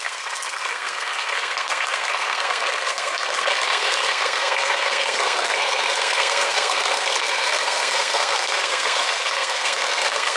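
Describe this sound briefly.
Chicken, onion and beaten egg in a soy and mirin broth sizzling and bubbling steadily in a frying pan on the hob.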